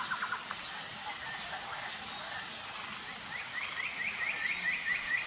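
Forest birds calling over a steady insect hum: a rapid trill of short notes right at the start, then a repeated series of short rising notes, about five a second, from about three and a half seconds in.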